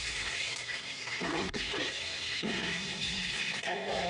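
Green chillies sizzling in hot oil in a large aluminium pot while a long-handled ladle stirs them. From about halfway in, the ladle knocks against the pot a few times and the pot keeps ringing.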